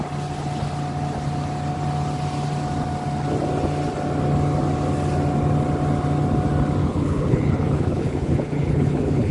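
Motor fishing boat running at speed: a steady engine drone under the rush of water along the hull and wake, with wind on the microphone. A thin steady whine sits over it for most of the run.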